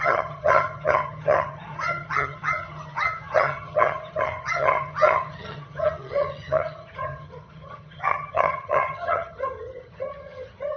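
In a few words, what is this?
dog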